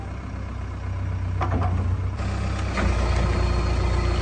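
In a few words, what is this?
backhoe engine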